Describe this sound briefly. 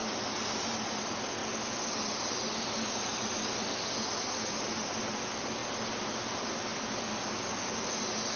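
Gravity-feed compressed-air spray gun hissing steadily as it sprays automotive clear coat.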